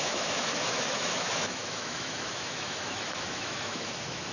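A steady rushing hiss that drops suddenly to a lower level about one and a half seconds in, then runs on evenly.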